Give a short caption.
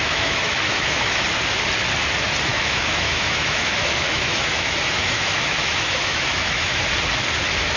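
Heavy rain pouring onto a flooded street, a steady hiss of water.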